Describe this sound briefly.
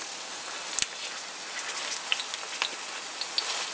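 Eggplant halves sizzling and crackling in hot oil in a stainless steel frying pan after being laid in flat side down, with a few sharp clicks.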